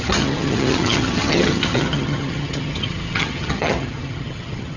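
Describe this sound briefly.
Handling noise from a heavy plastic-wrapped industrial sewing machine head being lifted and set down into its table: scattered knocks and creaks.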